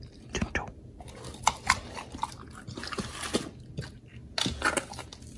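A pit bull chewing and crunching raw food in irregular bites, with louder crunches about a second in and again near the end.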